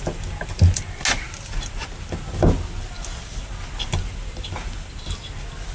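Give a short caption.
Scattered light clicks, taps and rubbing from a plastic fuel level sender unit and its rubber hose being handled and worked into a car's fuel tank opening.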